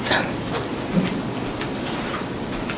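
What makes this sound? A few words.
voice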